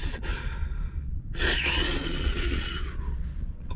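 A person blowing out a long breath of vape smoke through pursed lips, trailing off about half a second in. A second long, breathy exhale or draw follows about one and a half seconds in and lasts about a second and a half.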